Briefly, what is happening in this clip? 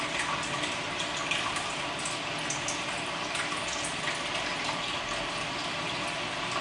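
Aquarium water bubbling and trickling steadily, with many small drip-like pops, over a faint steady hum.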